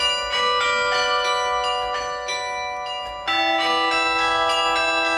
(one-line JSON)
{"title": "Pl. du Général Leclerc, Avesnes-sur-Helpe, France - Carillon - Avesnes-sur-Helpe", "date": "2020-06-24 15:00:00", "description": "Avesnes-sur-Helpe - Département du Nord\nCarillon - église d'Avesnes\nMaître carillonneur : Monsieur Nimal", "latitude": "50.12", "longitude": "3.93", "altitude": "178", "timezone": "Europe/Paris"}